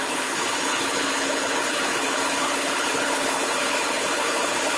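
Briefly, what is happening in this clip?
Shop vacuum running steadily with a high whine, pulling dust through a Scrollnado dust-collection attachment, while a scroll saw cuts 1/4-inch Baltic birch plywood.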